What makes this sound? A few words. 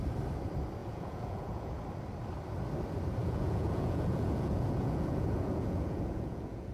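ocean waves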